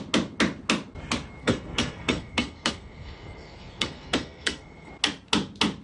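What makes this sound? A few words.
hammer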